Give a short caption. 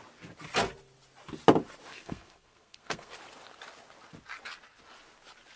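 Handling sounds at a small steel wood-burning stove while it is being loaded and lit: scattered clicks, clatter and rustling.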